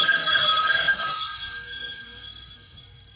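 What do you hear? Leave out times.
A telephone bell ringing.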